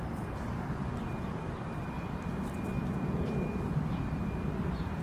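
Steady low rumble of outdoor urban background noise, like distant traffic, with a faint thin high whine and a few faint clicks.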